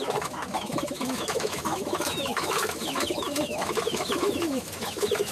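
Racing pigeons cooing in a loft, several birds calling over one another in low, wavering coos.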